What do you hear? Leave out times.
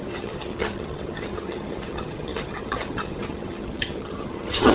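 Close-up eating: biting and chewing a fried egg roll stuffed with crab, lobster and cream cheese, with scattered small crunches and wet mouth clicks.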